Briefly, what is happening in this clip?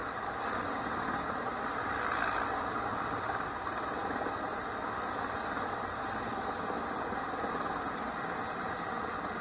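Firefighting helicopter hovering low, its rotor and engine running with a steady, unbroken noise.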